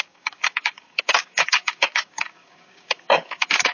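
Typing on a computer keyboard: a quick, uneven run of key clicks, with a brief pause a little past halfway before a last flurry of keystrokes.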